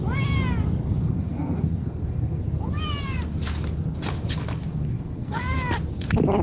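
A kitten meowing three times, about two and a half seconds apart; each meow is short and high and rises then falls in pitch. Between the later meows come light clicks, and near the end a single sharp knock, the loudest sound.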